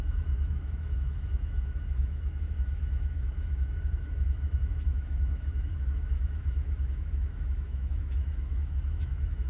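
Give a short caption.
Diesel locomotive engine running: a steady low rumble with a faint, steady high whine above it.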